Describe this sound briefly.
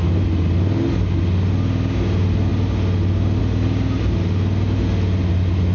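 Freshly rebuilt Chevy 383 stroker small-block V8 running through a 3-inch stainless exhaust.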